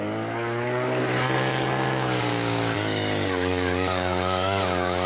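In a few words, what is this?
ice auger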